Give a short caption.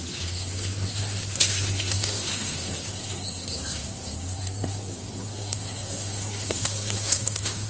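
Footsteps crunching over a pebble and gravel riverbed, with a few sharp clicks of stones knocking, over a steady low hum.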